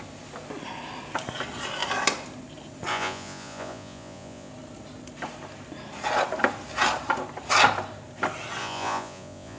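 A metal spatula scraping and stirring a thick mass of sesame seeds and jaggery syrup around a metal kadai, in irregular strokes that come thickest in the second half. The seeds are being mixed into the hot syrup for chikki.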